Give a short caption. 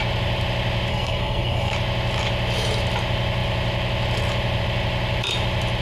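Horizontal metal-cutting bandsaw running steadily as its blade cuts through steel flat bar, loud and even with a hissing edge.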